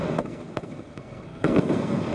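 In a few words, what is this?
firework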